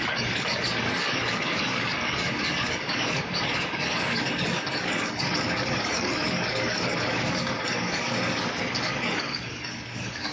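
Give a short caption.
Wire braiding machine running: a dense, steady clatter of its spinning bobbin carriers and braiding mechanism, with a steady low hum beneath.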